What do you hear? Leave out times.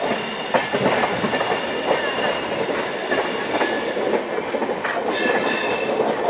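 Ekta Nagar Express coach wheels rattling and clattering over rail joints and points as the train pulls out through the station yard, with a high squeal from the wheels now and then.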